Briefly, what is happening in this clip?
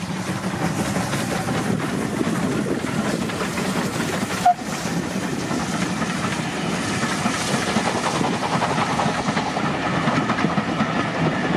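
Steam locomotive hauling coaches working past, mixed with heavy wind noise on the microphone.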